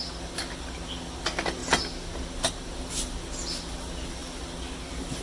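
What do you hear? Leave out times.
A homemade ratchet wrench built around a motorcycle chain sprocket clicks in short, quick runs as it is worked.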